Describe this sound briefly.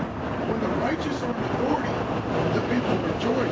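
Steady noise of a passing vehicle on the street, with low voices talking underneath.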